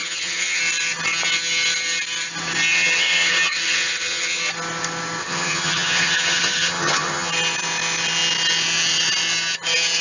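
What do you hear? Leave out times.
Bowl gouge hollowing a spinning silver maple burl and epoxy resin bowl blank on a lathe: a steady hissing cut over the hum of the lathe motor, dipping briefly several times as the cut eases off.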